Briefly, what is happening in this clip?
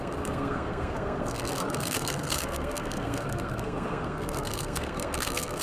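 Foil trading-card pack wrappers crinkling and tearing as packs are opened by hand, in several short sharp crackles. A steady background murmur of voices runs underneath.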